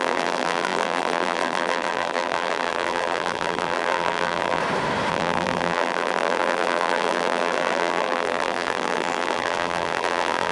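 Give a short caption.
CSX coal train of hopper cars rolling past: a steady rumble and clatter of steel wheels over the rail, with a thin steady wheel squeal.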